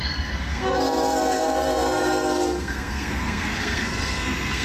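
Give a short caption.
An intermodal freight train rolls past close by, a dense steady rumble and clatter of wheels on rail.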